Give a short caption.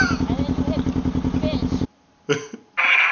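Motorcycle engine idling with a fast, even pulse under faint conversation.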